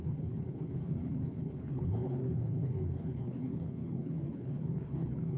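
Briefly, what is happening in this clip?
A steady low rumble of engine and road noise inside the cabin of a moving car.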